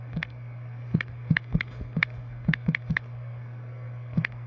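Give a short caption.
Typing on a smartphone's on-screen keyboard: about ten short tapping clicks in uneven runs.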